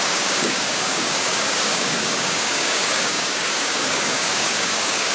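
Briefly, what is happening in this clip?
Manai Falls, a waterfall plunging into the Gokase River gorge, giving a steady rush of falling water.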